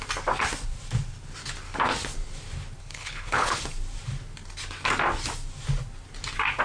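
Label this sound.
book pages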